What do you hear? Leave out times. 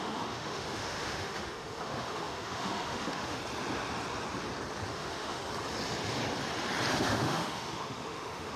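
Small waves of the Gulf of Mexico washing onto the beach.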